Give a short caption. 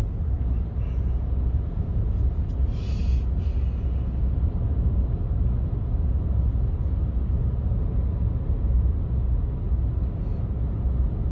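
Steady low rumble of tyre, road and engine noise heard from inside a moving vehicle at road speed.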